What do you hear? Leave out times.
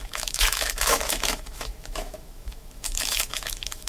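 Foil trading-card pack torn open and its wrapper crinkled by hand, in irregular rustles and crackles.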